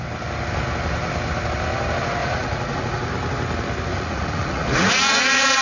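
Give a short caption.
Several two-stroke mountain snowmobiles racing at full throttle, their engines running at high revs.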